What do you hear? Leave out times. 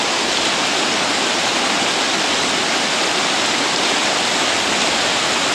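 Shallow rocky river rushing steadily over and around stones, an even, unbroken sound of running water.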